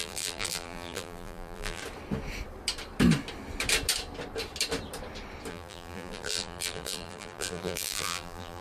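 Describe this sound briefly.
Irregular small metallic clicks and clinks of steel bolts and flanged self-locking nuts being handled and fitted into the tool cart's steel frame.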